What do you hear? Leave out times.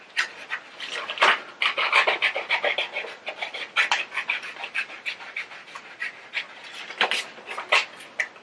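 Scissors cutting a circle out of a sheet of paper.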